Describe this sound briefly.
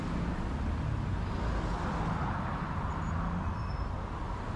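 City street traffic.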